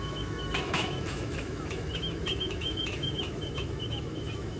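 Busy street ambience: a steady traffic hum, with a few sharp clacks and a repeating high chirp.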